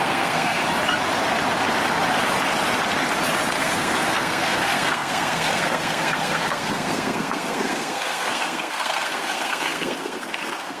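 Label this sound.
truck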